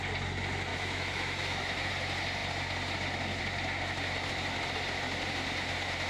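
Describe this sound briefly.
Malwa maize thresher running steadily, threshing the husked corn cobs tipped into its hopper: an even, unbroken mechanical din with a constant low hum.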